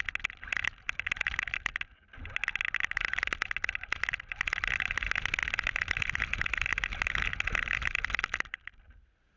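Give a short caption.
Radio-controlled car driving over snow, its motor and drivetrain whining and its chassis chattering, heard from a camera mounted on the car.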